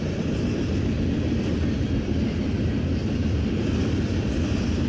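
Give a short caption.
Double-stack container train's loaded well cars rolling past close by: steel wheels running on the rails in a steady, loud rumble.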